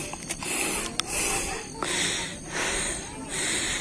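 A person's breathing close to the microphone, a hiss coming and going in a steady rhythm of roughly one breath every three-quarters of a second. A few faint clicks sound in the first second or so.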